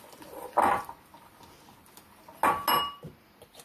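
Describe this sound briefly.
Silicone whisk stirring thick powdered-sugar icing in a ceramic bowl with soft scraping strokes.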